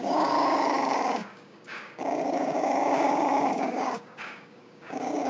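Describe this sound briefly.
A poodle growling aggressively, teeth bared, at a hand touching it.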